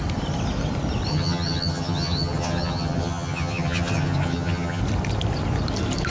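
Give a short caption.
Outdoor canal-side ambience: a steady low rumble with small songbirds chirping in short repeated phrases.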